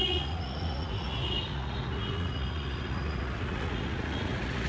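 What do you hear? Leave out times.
Busy city street traffic: engines running with a steady low rumble, and many short horn toots from the passing vehicles throughout.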